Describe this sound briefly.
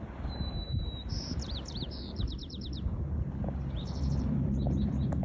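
A small bird singing.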